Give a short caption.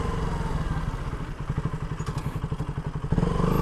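KTM RC 200's single-cylinder engine running as the bike is ridden at low speed, the revs falling and rising with the throttle.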